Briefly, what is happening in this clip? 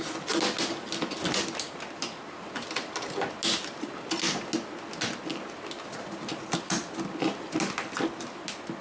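Irregular plastic clicks and snaps as the clip-on screen bezel of an ASUS EeePC 1015PEB netbook is pried loose from the LCD panel.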